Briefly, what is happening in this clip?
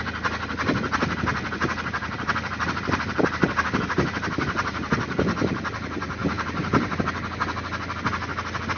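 Allis-Chalmers WC tractor's four-cylinder engine being turned over without firing as the tractor is towed in gear, giving a fast, steady, rhythmic clatter. The engine is being spun to build up oil pressure, with its valve cover off.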